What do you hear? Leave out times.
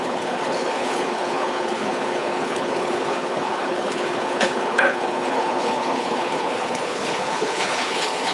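Forced-air blast running steadily into a bloomery furnace, with a thin steady whistle of air through the pipes.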